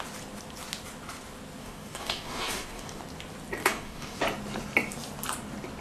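Chewing a bite of toasted grilled sandwich, with scattered short crunches and crackles.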